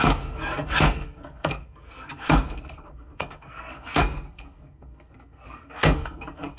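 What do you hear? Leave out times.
Heavy slide-hammer dent puller hooked onto pins welded along a creased car door.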